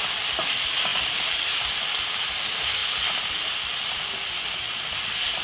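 Diced sweet peppers, onion and tomato sizzling steadily in hot oil in a non-stick wok while being stirred with a slotted spatula. The sizzle cuts off suddenly near the end.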